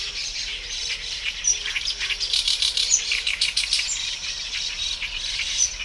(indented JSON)
{
  "title": "Dawn Chorus at a small remaining wetland on 상중도 Sang Jung Island",
  "date": "2018-06-17 05:15:00",
  "description": "Surrounded by farmland there is a small area of wetland (slow moving fresh water) on Sang Jung Island...the bird, amphibian and insect activity is quite dense...however there is also human-made noise from nearby roads and urban areas.",
  "latitude": "37.90",
  "longitude": "127.72",
  "altitude": "76",
  "timezone": "Asia/Seoul"
}